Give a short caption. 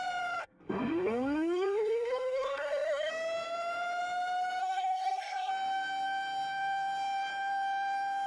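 Civil defense siren sounding a steady, pitched tone with many overtones.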